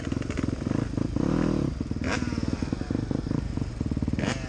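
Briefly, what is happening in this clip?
Dirt bike engine heard from the rider's seat, its revs rising and falling over and over as it is ridden through the gears, with frequent sharp knocks and rattles.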